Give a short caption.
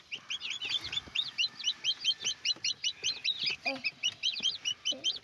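Newly hatched chicks peeping.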